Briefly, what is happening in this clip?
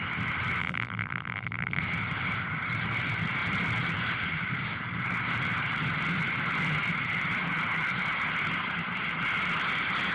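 Heavy missile-launcher truck's engine or power unit running steadily, with a steady high whine over the low engine hum.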